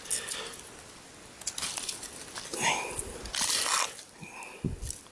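Dry pine cone scales and pine nuts crunching and crackling in a few short bursts, with soft clicks in between.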